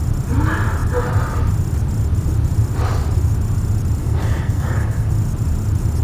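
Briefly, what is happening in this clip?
A steady low room hum, with a few short, wavering vocal sounds from a person.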